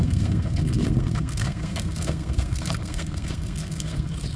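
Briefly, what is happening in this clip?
Hooves of a trotting horse striking arena dirt footing in a steady, even rhythm.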